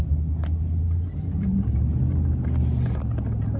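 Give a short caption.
Steady low engine and road rumble heard inside a moving car's cabin.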